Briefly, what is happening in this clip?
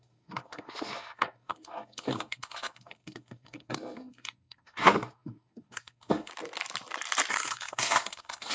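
Foil wrapper of a Panini Gold Standard trading-card pack crinkling and tearing as it is opened by hand, with clicks and scrapes from the cardboard pack box being handled.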